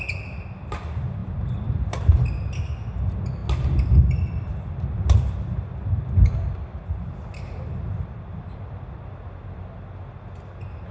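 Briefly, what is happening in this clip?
Badminton singles rally.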